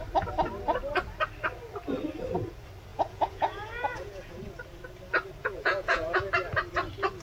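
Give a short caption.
Chickens clucking, short calls coming on and off.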